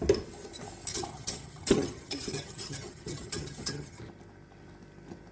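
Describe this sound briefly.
Wire whisk stirring a thick milk and white-chocolate sauce in a stainless steel saucepan, its wires clicking and scraping against the pan in quick, irregular strokes, with a couple of louder knocks.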